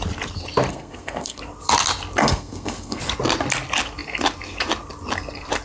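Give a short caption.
Close-up crunching and chewing of crisp raw vegetables and herbs eaten with grilled pork salad: irregular crisp bites and crunches.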